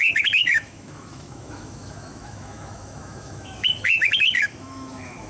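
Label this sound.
bulbul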